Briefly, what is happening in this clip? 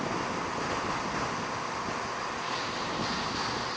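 ScotRail Class 170 Turbostar diesel multiple unit moving past along the platform: a steady rumble and hiss from its underfloor diesel engines and wheels.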